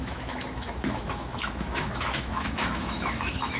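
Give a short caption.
A Doberman crunching and chewing a Mini-Wheats cereal biscuit: faint, irregular crunchy clicks and crackles.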